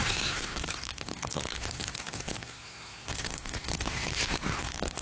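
Ratcheting PVC pipe cutter clicking rapidly as it is squeezed through PVC pipe, in two runs of quick clicks with a short pause between them.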